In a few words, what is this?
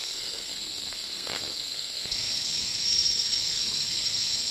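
insects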